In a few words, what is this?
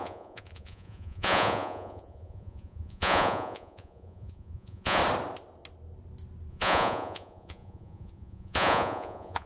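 pistol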